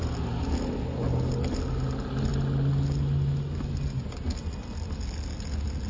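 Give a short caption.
Steady low rumble of a small vehicle carrying the camera along the pavement, with road and wind noise.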